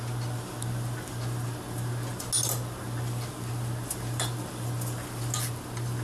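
A steady low hum that swells and fades about twice a second, with one sharp click about two seconds in.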